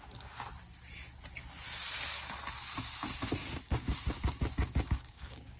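Fine glitter sprinkled by hand onto a glued paper journal cover, a soft hiss of falling grains about one and a half seconds in. Then a quick run of about ten soft low taps as the cover is knocked over a metal tray to shake the loose glitter off.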